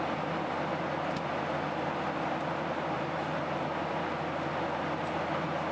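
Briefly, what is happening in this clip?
Jet airliner cabin noise in flight: a steady, even rush of engine and airflow noise.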